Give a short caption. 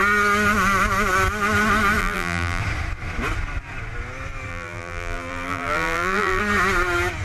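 Kawasaki KX125 two-stroke motocross engine revving hard and easing off again and again.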